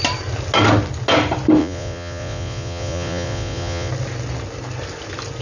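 Thick masala gravy with cashew paste sizzling softly in a nonstick kadai on low flame. Three sharp clinks come about a half to one and a half seconds in.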